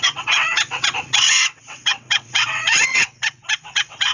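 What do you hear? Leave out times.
Caged chickens clucking and calling over one another without a break, with roosters crowing among the calls.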